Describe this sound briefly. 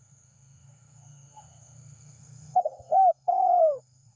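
Spotted dove cooing.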